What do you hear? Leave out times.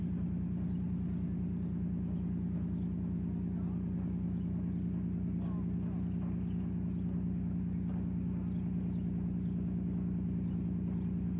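Steady, loud low machinery drone, a constant hum like running engines or generators.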